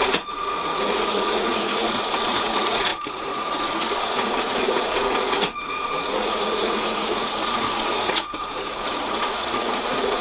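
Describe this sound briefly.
Small electric motor and gears of a Bluetooth-controlled LEGO train locomotive whirring steadily as it runs along plastic track.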